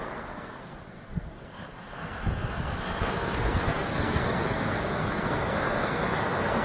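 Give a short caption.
Ocean surf washing onto a sandy beach, a steady rushing noise.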